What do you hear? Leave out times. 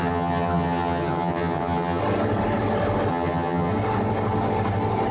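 Cessna 172's piston engine and propeller droning steadily, heard inside the cabin on approach, with little change in pitch.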